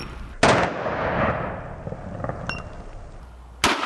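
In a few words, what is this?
pistol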